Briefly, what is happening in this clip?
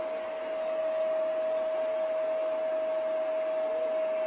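A loud, steady whirring of an electric appliance motor.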